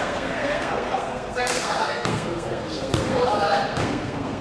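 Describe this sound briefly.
Basketball game in a large hall: the ball bouncing on the court, with players' voices calling out.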